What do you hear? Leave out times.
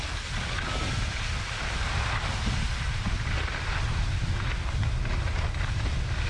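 Wind buffeting the microphone of a downhill skier's camera, a heavy steady rumble, with skis hissing and scraping over groomed snow.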